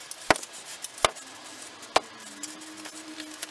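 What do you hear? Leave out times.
Sharp, irregular metallic clinks and knocks of hand tools striking brick and mortar, with loose bricks knocking together, as a brick pillar is taken down by hand from the top.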